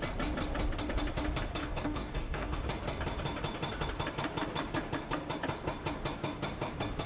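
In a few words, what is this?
hydraulic breaker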